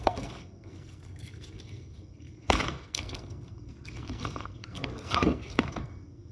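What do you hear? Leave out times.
Hand and spoon working through old, runny slime in a plastic food container to pull out plastic toy lizards: irregular wet squishing and sloshing, broken by sharp clicks and knocks of plastic against the tub.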